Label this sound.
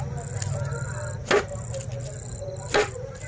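grass bundle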